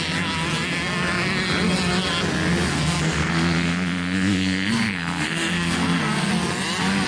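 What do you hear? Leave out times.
Several 85cc two-stroke motocross bikes running on a dirt track, their engines overlapping and revving up and falling away as the riders go through the course.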